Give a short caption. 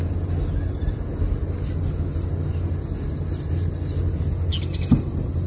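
Steady high-pitched insect chirring from the marsh.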